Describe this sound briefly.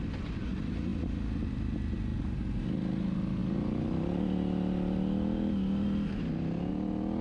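KTM 790 Adventure R's parallel-twin engine running under changing throttle, its pitch rising and falling as the rider rolls on and off, over a low wind rumble on the microphone.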